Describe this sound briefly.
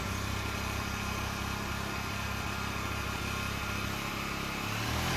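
Honda EU10i inverter generator's single-cylinder four-stroke GXH50 engine running steadily with a lamp plugged in as load.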